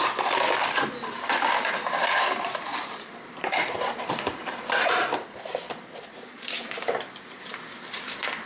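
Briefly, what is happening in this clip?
Paper strip crackling and rustling as it is handled and twisted into a loop.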